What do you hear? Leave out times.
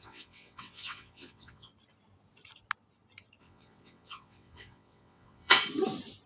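A person chewing a mouthful of leafy greens close to the microphone, soft irregular clicks and smacks.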